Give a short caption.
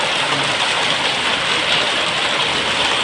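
Heavy rain falling, a steady, even hiss of water.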